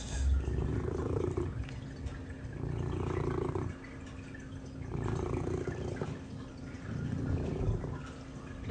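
Orange tabby cat purring close to the microphone, the purr swelling and fading about every two seconds with its breaths.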